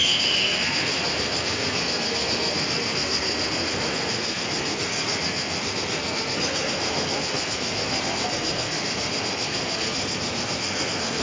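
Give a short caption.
Insects chirring steadily in a high, unbroken drone over a constant rush of flowing river water.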